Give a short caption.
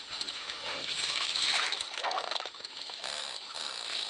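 Dolphins calling underwater: dense clicking and buzzing click trains mixed with squeaky whistles that wave up and down in pitch.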